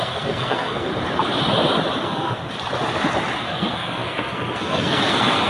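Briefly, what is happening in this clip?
Small waves lapping and washing up onto a sandy shore.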